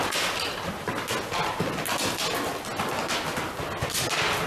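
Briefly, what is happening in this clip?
A ridden horse walking on the sand footing of a riding arena, its hoof falls soft and irregular. Several sharp, noisy sounds stand out.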